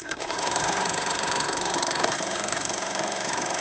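Film projector switched on with a click, then its motor and film mechanism running with a steady, fast, even clatter and hum.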